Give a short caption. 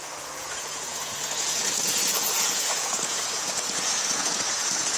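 Gauge 1 live-steam model trains passing on garden track: steam hissing and wheels clattering over the rails.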